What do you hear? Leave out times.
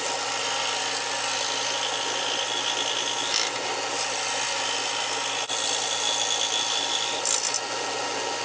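Scroll saw running with a steady hum while its reciprocating blade cuts through a wooden block.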